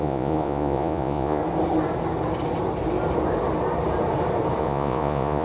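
MTR Q-Train metro car running through a tunnel, heard from inside the carriage: a steady rumble of wheels and running gear. A pair of steady hums from the traction equipment fade out about halfway.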